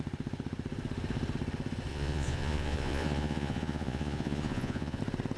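Motorcycle engine running steadily under way, its rapid firing pulses strongest in the low range, getting a little louder one and a half to two and a half seconds in.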